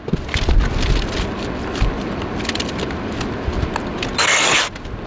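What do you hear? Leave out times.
Cordless drill driving screws into wooden framing studs in several short bursts, with clicks and knocks of handling between them.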